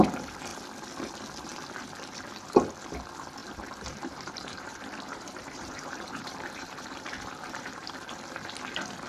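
Chicken curry in coconut-milk sauce simmering in a pan: a steady, soft bubbling with small pops. Two sharp knocks stand out, one right at the start and another about two and a half seconds in.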